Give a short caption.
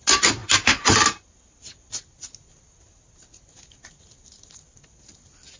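Glossy slime being mixed and squished.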